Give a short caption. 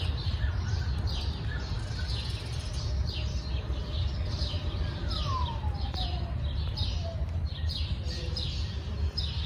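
Small birds chirping over and over in short high notes above a steady low rumble.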